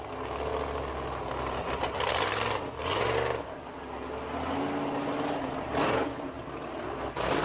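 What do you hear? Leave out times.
Ultra4 rock-racing car's engine revving in repeated short bursts and dropping back between them as the car crawls down over large boulders.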